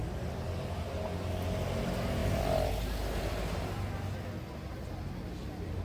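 A motor vehicle's engine running in the street, its low hum swelling to a peak about halfway through and then easing off, with passersby's voices over it.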